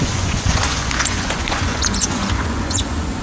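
A bird chirps three times, short and high, about a second apart, over a steady low rumble.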